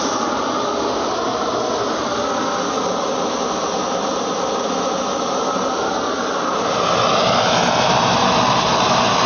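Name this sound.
propane torch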